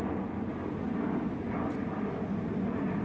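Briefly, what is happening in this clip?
Twin-engine jet airliner climbing out after takeoff.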